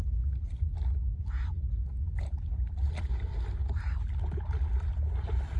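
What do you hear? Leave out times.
Steady low wind rumble on the microphone, with shallow muddy water splashing as a person thrashes and lunges through it with his hands.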